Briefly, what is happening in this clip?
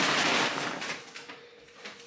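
Brown paper grocery bag rustling and crinkling as groceries are pulled out and handled.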